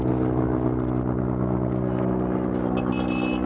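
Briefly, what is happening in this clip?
A pickup truck's engine idling steadily, its pitch wavering slightly.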